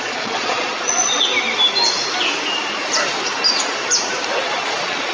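Outdoor ambience: a steady background hiss with several short, high bird chirps and whistles between about a half and three and a half seconds in.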